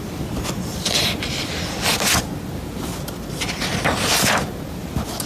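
Glossy magazine pages being turned by hand: a few soft paper swishes and rustles, the loudest about three and a half seconds in.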